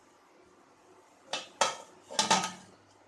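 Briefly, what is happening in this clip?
Aluminium pressure cooker lid being set on and closed, several sharp metal clanks with a little ringing.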